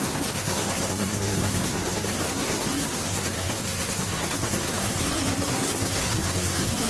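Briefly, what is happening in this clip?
Ultrasonic cleaning tank with its liquid-circulation pump running: a steady hiss over a low hum, with a thin high whine on top.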